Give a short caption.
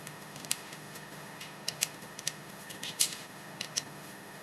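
Plastic LEGO bricks being pressed and snapped together by hand.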